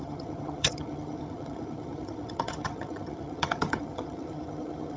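Computer keyboard keystrokes as a number is typed into a field, in two short clusters past the middle, after one sharp louder click about a second in. A steady low hum runs underneath.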